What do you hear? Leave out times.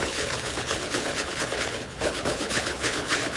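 Shaving brush being worked over a lathered face: a faint, continuous brushy scratching made of many quick strokes of bristles through the lather and over stubble.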